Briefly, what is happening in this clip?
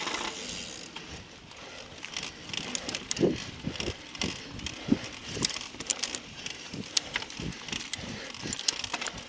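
Mountain bike ridden fast over dirt singletrack strewn with dry leaves: tyres rolling and crunching.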